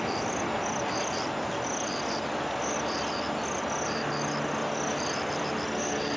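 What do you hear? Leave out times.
Outdoor ambience fading in: insects chirp in a steady repeating pattern over a constant low rumble.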